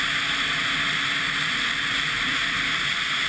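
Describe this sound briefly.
Ski-Doo MXZ 600 X-RS snowmobile running under way.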